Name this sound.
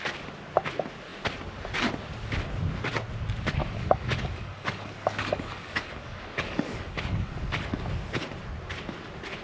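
footsteps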